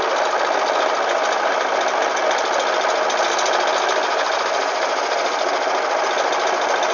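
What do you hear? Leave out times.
Homemade wood lathe spinning a turned wooden spindle while a wooden stick is pressed against it to friction-burnish the surface, making a loud, steady rubbing hiss. The wood heats enough to smoke.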